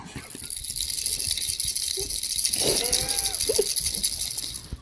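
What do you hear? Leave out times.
Babies laughing and squealing.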